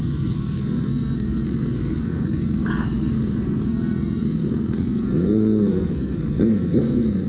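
Dense motorbike traffic, many small engines running together in a steady rumble, with engines revving up and back down about five and a half and six and a half seconds in.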